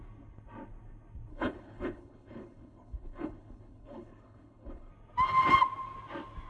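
British steam locomotive working slowly, its exhaust beats coming unevenly about every half second to second, with a short blast on its steam whistle about five and a half seconds in.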